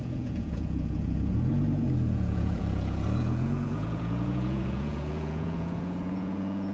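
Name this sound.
car engine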